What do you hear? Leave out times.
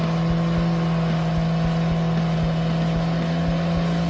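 Modified diesel pickup truck engines held at full throttle, a steady, unchanging high-revving drone, as the trucks pull against each other with tyres spinning.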